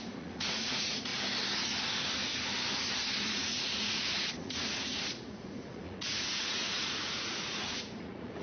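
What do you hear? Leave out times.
Compressed-air paint spray gun spraying paint onto truck body parts: a loud steady hiss in long passes, broken again and again by short pauses between passes.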